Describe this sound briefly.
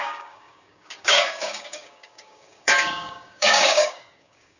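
Stainless steel plates, vessels and utensils clattering and clinking as they are lifted out of a dishwasher's wire racks, in an irregular run of knocks, some of them ringing briefly.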